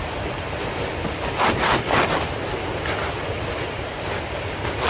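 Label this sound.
leaves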